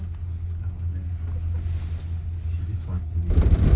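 Steady low rumble inside a moving gondola cabin riding the haul rope. About three and a half seconds in, a louder rumbling clatter builds as the cabin's grip rolls over a lift tower's sheave train.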